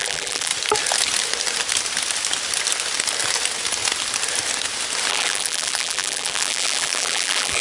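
Footsteps shuffling and rustling through fallen leaves on a steep slope, with a sharp click about a second in and a louder scuffing stretch near the end.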